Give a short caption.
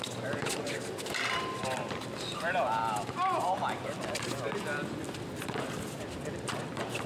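Pickup basketball game on an outdoor court: the ball bouncing and players' shoes on the court, many short knocks through the whole stretch, with indistinct player voices calling out.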